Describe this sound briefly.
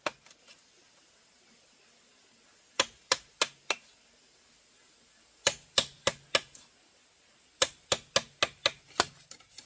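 Wooden mallet striking a chisel into a green bamboo tube to cut a hole.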